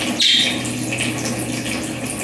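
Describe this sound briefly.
Water trickling and splashing from a budgie shower arch into a tub over a steady low hum.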